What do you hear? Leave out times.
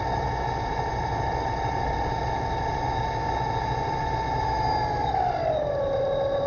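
Electric motor of a wire-run camera rig whining as it spins up.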